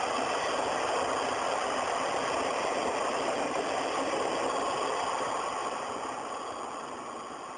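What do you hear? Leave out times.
EF65 electric locomotive hauling a short electric train past at low speed.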